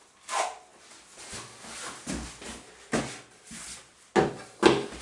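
Handling noise: a string of knocks, thumps and scuffs, with two sharp thumps about four and four and a half seconds in.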